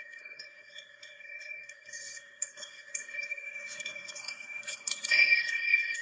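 Metallic chimes ringing in long held tones, with scattered light clinks and one louder strike about five and a half seconds in that rings on.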